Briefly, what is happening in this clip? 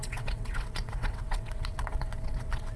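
Close-up chewing and biting of food, with crunching, over a steady low hum.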